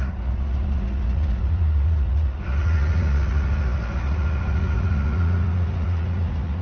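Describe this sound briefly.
1949 Chevrolet 3600 pickup's 292 inline-six engine running under way, heard from inside the cab.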